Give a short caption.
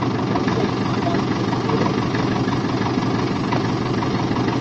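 Custom-built Land Rover Defender's engine idling steadily.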